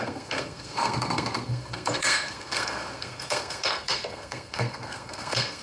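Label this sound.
sewing machine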